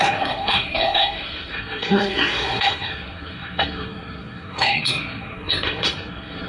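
Metal tools clinking and tapping against a stack of steel V-belt pulleys on an engine shaft as the drive pulley is worked loose; several strikes ring briefly.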